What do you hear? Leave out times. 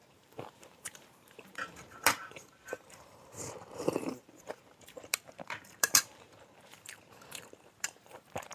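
Close-up eating sounds of idli and sambar: chewing and mouth noises, sips from sambar bowls, and scattered small clicks of spoons against ceramic bowls and plates.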